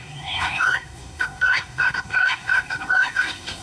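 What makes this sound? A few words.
poultry flock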